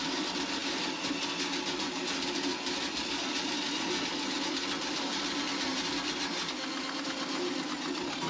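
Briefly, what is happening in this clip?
A small motor running steadily and loudly with a low hum.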